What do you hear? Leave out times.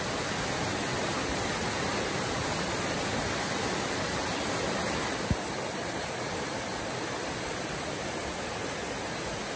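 Steady night-time forest ambience: an even rushing noise with a constant high hiss on top.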